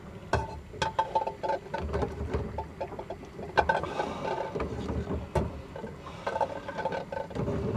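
Metal spoon clinking and scraping against a small saucepan as boiled eggs are lifted out and set into a bowl: irregular clicks and knocks, some with a short ring.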